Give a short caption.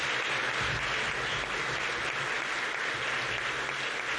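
Lecture-hall audience applauding, breaking out all at once and holding steady.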